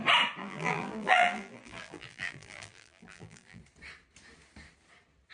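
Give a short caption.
Two small dogs play-fighting, growling almost without a break and letting out sharp barks now and then.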